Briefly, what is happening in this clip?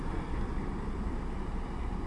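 Diesel locomotive of ČD class 754 running with a steady low engine rumble, with scattered sharp clicks over it.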